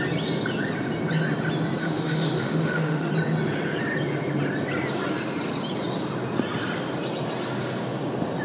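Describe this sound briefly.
Many birds chirping and calling at once, short overlapping chirps and whistles over a steady background hum, like a busy aviary.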